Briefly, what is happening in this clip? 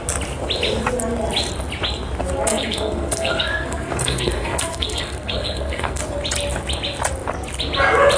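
Close chewing and wet eating sounds of rice and chicken eaten by hand, with a few sharp clicks. Small birds chirp repeatedly in the background.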